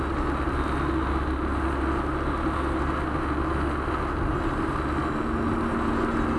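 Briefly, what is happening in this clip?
Road and engine noise of a car driving, heard from inside the cabin, a steady rush that grows gradually louder as the car picks up speed.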